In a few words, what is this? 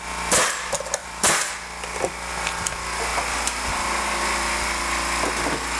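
air compressor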